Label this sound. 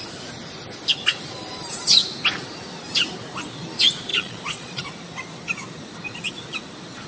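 animal calls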